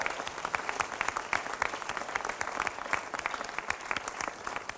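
Crowd applauding: many hands clapping at once in a fairly even run of claps.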